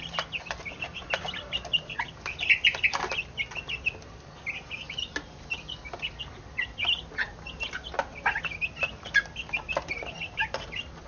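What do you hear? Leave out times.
A flock of young chickens calling constantly with short, high cheeping notes as they feed. Sharp clicks of beaks pecking at the feeder and the wooden floor run through it.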